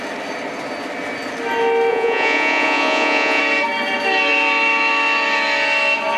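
Lionel O-gauge Southern Pacific heritage diesel #1865's onboard sound system sounding a multi-chime diesel horn. Two long blasts start about one and a half seconds in, with a third beginning at the end. Under the horn is the model's diesel engine rumble and the running of its wheels on the three-rail track.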